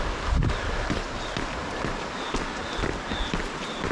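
Footsteps walking on a concrete path at a steady pace, about two steps a second.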